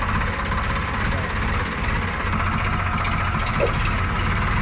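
Eicher 555 tractor's diesel engine running steadily with a low, even pulse.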